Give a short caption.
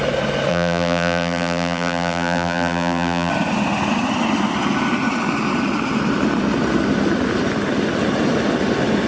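MBB Bo 105 helicopter running on the ground, rotors turning: turbine whine and rotor noise from its twin Allison 250 turboshafts.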